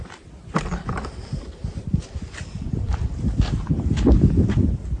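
Footsteps and scattered light knocks as a large pine board is carried and handled beside a table saw, over a low rumble that builds after the middle.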